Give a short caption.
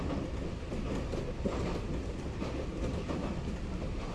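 Two-car Kintetsu electric train running, heard from inside the driver's cab: a steady low rumble with wheels clacking over rail joints.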